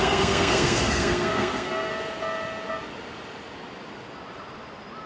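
Keikyu 2100-series electric train running past over a level crossing at speed, its wheel and rail noise loud at first, then fading away over a couple of seconds as the last car goes by.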